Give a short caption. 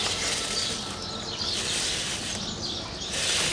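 Stiff plastic chain brush scrubbing a kerosene-wetted motorcycle drive chain.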